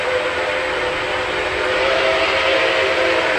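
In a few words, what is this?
steam whistle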